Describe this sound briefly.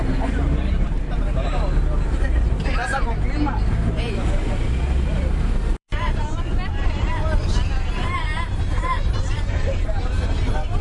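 Passengers chattering over the steady low rumble of a moving coach bus's engine and road noise.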